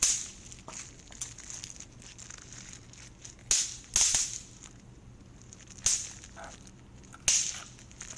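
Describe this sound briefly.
Crinkly clear plastic wrapper squeezed and rubbed by hand, in a dozen or so sudden rustling crackles at irregular intervals.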